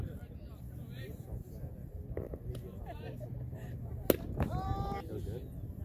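A single sharp pop of a baseball smacking into a leather glove about four seconds in, the loudest sound here, followed by a drawn-out shout. Spectators chat throughout.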